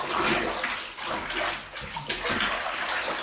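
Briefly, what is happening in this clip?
Water sloshing and splashing in a partly filled bathtub as hands swish and knead dyed uniform fabric, rinsing the excess dye out in cold water.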